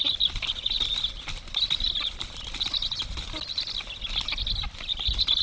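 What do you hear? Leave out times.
Black storks at the nest during a feeding.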